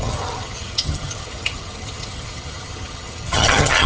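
Egg rolls deep-frying in a pot of hot oil, a steady sizzle, with a brief loud burst of noise lasting about half a second near the end.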